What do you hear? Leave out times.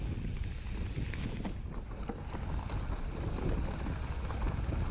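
Wind buffeting the microphone over the rumble of a mountain bike's tyres rolling fast on a dirt trail, with rattles and knocks from the bike over rough ground.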